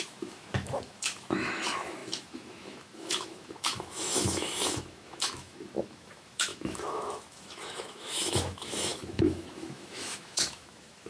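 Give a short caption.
A person chewing a mouthful of rice and fish curry: wet chewing and lip smacks with many short clicks, coming irregularly, louder in a few clusters.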